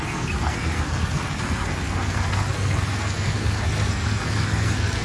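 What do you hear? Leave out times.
Water trickling and splashing steadily from small stone tabletop fountains.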